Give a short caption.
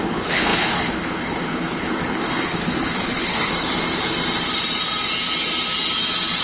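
High-pressure nitrogen hissing through the lines as the fire truck's gas cylinder valve is slowly opened.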